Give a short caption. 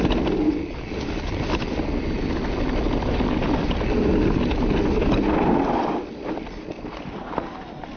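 Mountain bike riding fast down a dirt and grass trail: continuous tyre rumble and wind noise, with scattered clicks and rattles from the bike over bumps.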